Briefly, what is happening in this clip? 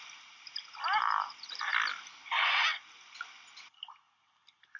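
Swans calling with short nasal grunts, sometimes one at a time and sometimes in quick runs of two or three, with thin high peeping above them.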